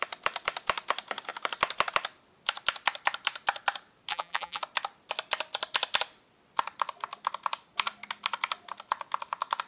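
Keys on a SteelSeries Apex 7 TKL mechanical keyboard with Cherry-style stabilizers being pressed rapidly to show how the stabilized keys sound. The keys clack in several fast runs with short breaks between them. The board has SteelSeries red linear switches and ABS keycaps.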